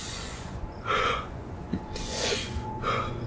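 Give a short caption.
A man's heavy breathing: about three breaths in and out, some of the out-breaths half-voiced, like stifled sobs.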